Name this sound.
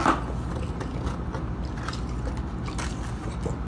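paper wrapper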